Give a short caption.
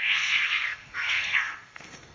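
Cats fighting.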